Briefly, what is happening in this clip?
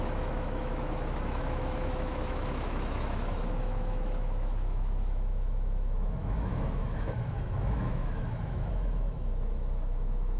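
1999 Mack concrete mixer truck's diesel engine idling steadily.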